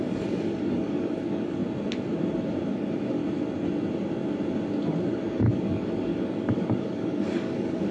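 Steady low room hum with a single sharp thump about five and a half seconds in and two lighter knocks a second later.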